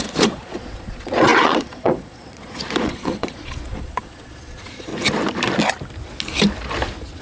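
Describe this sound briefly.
Fillet knife cutting and scraping through a large black piranha on a plastic cooler lid, in short, irregular strokes.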